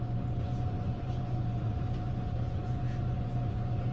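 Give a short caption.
MAN NL 263 city bus's D08 diesel engine idling steadily.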